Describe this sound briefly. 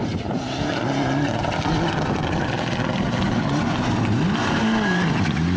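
Mitsubishi Lancer Evolution rally car's engine running hard on a gravel stage.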